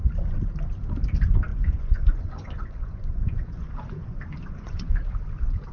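Small waves lapping against a small fishing boat's hull, many light, irregular splashes and drips, over a steady low rumble of wind on the microphone.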